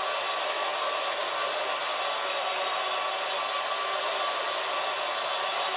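Motorised kinetic sculpture running: its mechanism makes a steady whirring hiss, with a few faint ticks from the moving parts.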